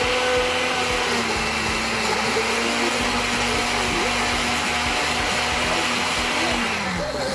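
Countertop blender running at speed, puréeing chunks of watermelon with a steady motor whir. Near the end it is switched off and the motor winds down.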